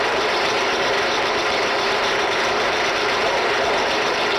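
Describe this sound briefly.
Drill press running with a valve guide spinning in its chuck while a file is held against it, a steady loud scraping over the motor's hum: the guide is being filed down to size because it came oversize.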